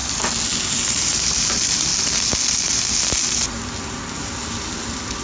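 New York strip steak sizzling loudly as it sears in hot oil in a skillet, with a couple of sharp clicks partway through. The sizzle drops off abruptly about three and a half seconds in.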